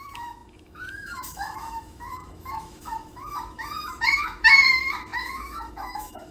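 A puppy whining in a long string of short, high calls that rise and fall in pitch, louder around the middle, as it stands up against the side of a wire exercise pen.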